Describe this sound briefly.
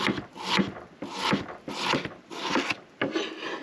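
Chef's knife dicing a potato on a wooden cutting board.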